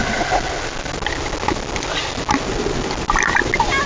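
Water noise against a waterproof camera moving underwater in a swimming pool and breaking the surface, with two sharp knocks in the second half and a few brief high chirps near the end.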